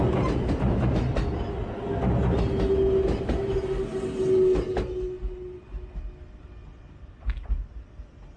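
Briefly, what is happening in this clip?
Electric commuter train crossing a steel girder railway bridge: the rumble builds.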